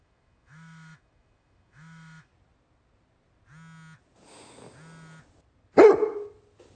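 Four short buzzing tones in two pairs, then a loud thud about five and a half seconds in, followed near the end by a fast run of knocking, about five knocks a second.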